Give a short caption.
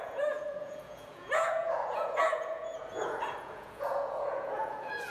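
Several dogs barking and yipping repeatedly in short bouts.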